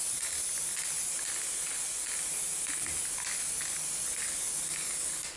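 Aerosol spray-paint can spraying in a steady hiss, with a few faint clicks, until the spray cuts off just before the end.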